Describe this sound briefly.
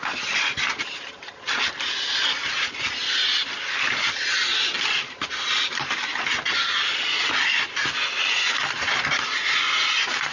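Snap-off craft knife cutting through a styrofoam plate: a long rasping scrape with small clicks, as the blade is drawn around the plate to cut out its flat centre.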